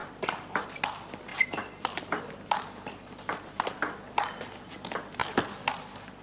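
Table tennis rally: the celluloid ball clicking sharply off the rackets and the table in quick, irregular alternation, about two to three hits a second.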